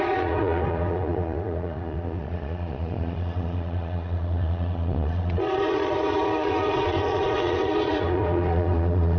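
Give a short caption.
Diesel freight locomotive approaching a grade crossing at a crawl, its engine a steady low rumble that grows louder.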